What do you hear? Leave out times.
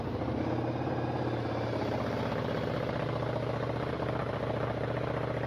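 A few light clicks.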